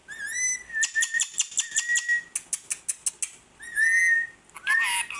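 Rose-ringed parakeet (Indian ringneck) whistling short, high notes that rise and fall, with a quick run of sharp clicks between them.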